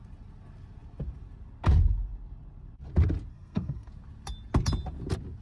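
A handful of knocks and thuds in a pickup truck cab as a person climbs out through the open passenger door, the loudest about two seconds in and the rest spread over the next few seconds.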